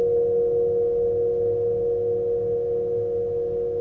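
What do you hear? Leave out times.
Tibetan singing bowls ringing, several tones sounding together.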